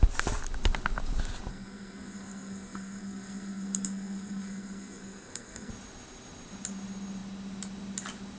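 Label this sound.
handling noise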